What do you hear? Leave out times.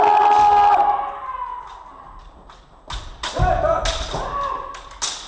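Kendoka in a large hall shouting long kiai, several voices overlapping and falling in pitch, mixed with sharp cracks of bamboo shinai strikes and low thuds of stamping feet on the wooden floor, all echoing.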